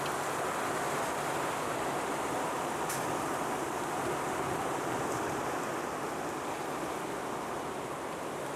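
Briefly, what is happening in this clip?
Severe storm wind with driving rain.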